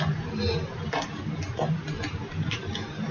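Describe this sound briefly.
About five sharp, irregularly spaced clicks with light handling noise as hands work the fastenings at the collar of a denim jacket, over a faint steady low hum.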